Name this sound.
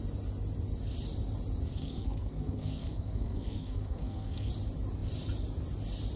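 insects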